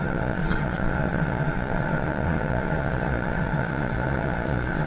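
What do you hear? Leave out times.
Boeing 737-800 cabin noise while taxiing: its CFM56-7B engines run at low taxi power as a steady low hum and drone, heard from inside the cabin, with a few faint clicks.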